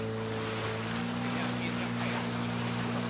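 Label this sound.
outboard motor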